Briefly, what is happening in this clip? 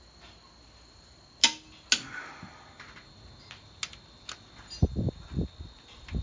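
Torque wrench and socket working DT466E cylinder head bolts to 150 lb-ft: scattered sharp metallic clicks and knocks.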